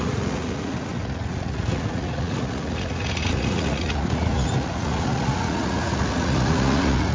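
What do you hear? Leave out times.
Rice combine harvester's engine running steadily.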